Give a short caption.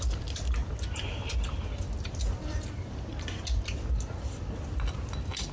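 Metal spoons clinking and scraping on a large metal serving tray as several people eat bamboo-shoot curry, with small eating noises between the clicks.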